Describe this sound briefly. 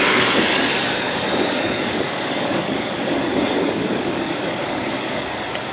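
Boeing 787 airliner on approach with its landing gear down, heard from the ground.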